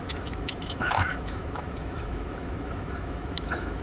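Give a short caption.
Sharp metallic clicks and clinks of small tools and the pistol's lock parts being handled while the lock is worked against its stiff mainspring.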